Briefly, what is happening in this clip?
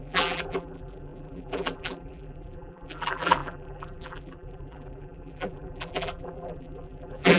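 Ratchet clicking in quick runs and scattered single clicks as fender bolts are driven.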